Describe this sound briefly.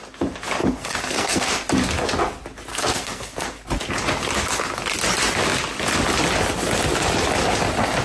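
A plastic filter patch bag crinkling and rustling quietly as moist sawdust substrate is emptied into it from a plastic bin and the bag is folded over. A few light knocks come through it.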